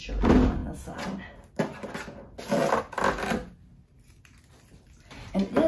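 A single heavy thump as the boxy air fryer is set down and shifted on the table, followed by a few short bursts of scraping and rustling from handling the unit and its packaging.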